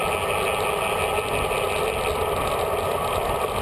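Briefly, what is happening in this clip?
Steady wind rush and tyre hum from a road bike riding at speed in a group, picked up by a handlebar-mounted GoPro Hero HD. The noise holds unbroken at the same level.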